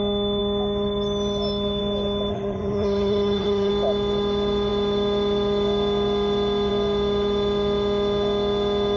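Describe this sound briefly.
Steady mechanical drone with a high whine from a Magirus aerial ladder fire truck's engine and hydraulic drive as the ladder and rescue cage swing. A few brief, slight wavers in pitch come through.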